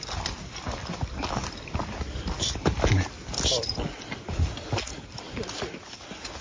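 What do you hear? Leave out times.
Running footfalls on a dirt forest trail: a steady run of short thuds as the runner and a dog on a leash move along the path.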